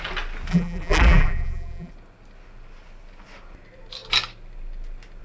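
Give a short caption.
Soft rustling and light knocks of movement.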